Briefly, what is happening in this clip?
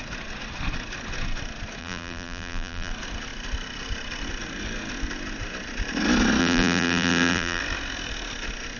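KTM EXC enduro motorcycle engine ticking over and being revved.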